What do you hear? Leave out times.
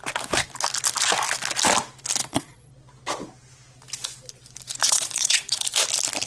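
Plastic shrink-wrap crinkling and tearing as a box of hockey cards is unwrapped and opened.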